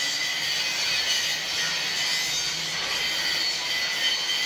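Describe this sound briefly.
Electric angle grinder grinding rust off a steel bar. After a quieter start.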